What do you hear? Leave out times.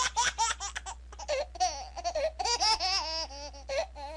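A person laughing hard in high-pitched runs of quick bursts, breaking into longer rising-and-falling laughs.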